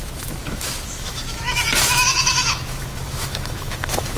Sasino, at gamekeeper's gate - little goat
three little goats ran up the the gate and started chewing on oak tree leaves.
województwo pomorskie, Polska, 28 June, ~18:00